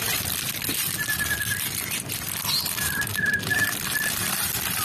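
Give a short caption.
Small birds chirping in short calls now and then, over stretches of a rushing hiss.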